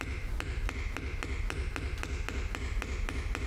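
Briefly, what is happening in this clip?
Carving chisel clearing waste wood from a woodblock: a few scattered knocks.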